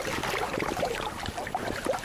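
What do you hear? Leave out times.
Water sloshing and gurgling close by.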